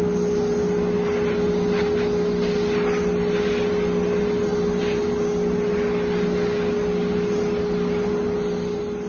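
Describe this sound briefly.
Shop vacuum running with a steady hum while its hose nozzle is passed over a sanded wooden workpiece to pick up the sawdust.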